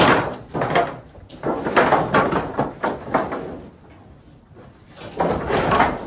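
Clattering and banging of metal cattle-handling gear, a squeeze chute and corral gates, in three bouts with a quieter spell in the middle.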